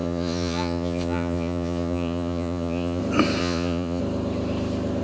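Steady low hum of a running motor, with faint short high chirps now and then and one brief louder sound about three seconds in.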